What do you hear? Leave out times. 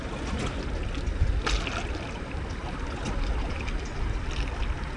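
Gentle sea water lapping and trickling at the shore, over a steady low rumble.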